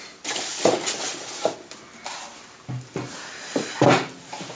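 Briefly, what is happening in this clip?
Handling noise from unboxing a metal rack-mount video monitor: the panel and its white packaging insert knocking and scraping on a table.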